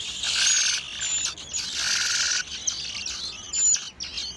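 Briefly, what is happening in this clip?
A brood of thrush nestlings begging at the nest.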